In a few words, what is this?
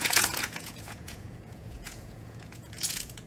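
foil wrapper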